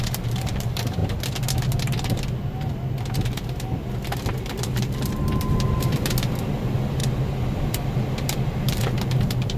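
Steady tyre and road noise with a low hum inside a Tesla Model S cabin on a wet road, with scattered sharp ticks of rain hitting the car.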